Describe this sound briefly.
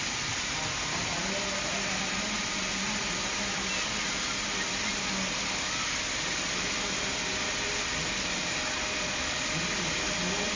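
Water from a tiered bronze fountain pouring and splashing steadily into its basin, with faint voices in the background.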